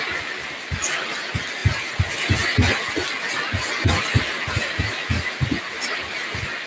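Quick footfalls of sneakers on a carpeted floor during an agility ladder drill: a run of dull, low thuds, about three or four a second.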